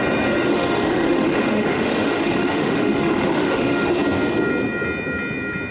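Tail end of a Union Pacific mixed freight train passing over a grade crossing, its wheel and car noise dropping off about four and a half seconds in as the last car clears. Steady high tones from the crossing signal's bell carry on underneath.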